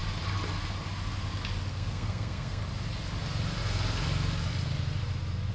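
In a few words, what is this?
vehicle engine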